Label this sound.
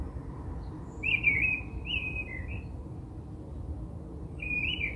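bird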